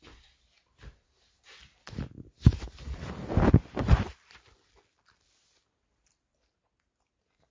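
Handling noise from a phone camera being moved about: a few light knocks, then close, loud rustling and scraping over the microphone that stops about four seconds in.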